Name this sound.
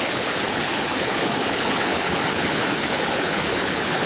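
river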